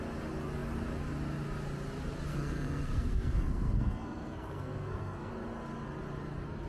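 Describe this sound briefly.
Ambience of an open-air shopping street.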